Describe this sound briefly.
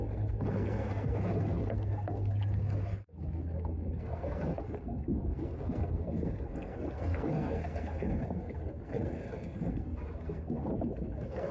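Choppy sea slapping and sloshing against the hull of a small fibreglass boat, with wind on the microphone and a steady low motor hum underneath.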